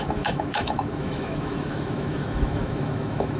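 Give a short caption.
Light metallic taps and clicks from the rifle's lower receiver being worked on by hand to deal with a trigger pin that is walking out.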